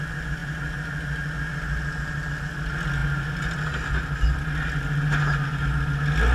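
Rock-crawling Jeep's engine running low and steady, then revving up with a rising pitch and growing louder about six seconds in, as it pulls up over the rocks.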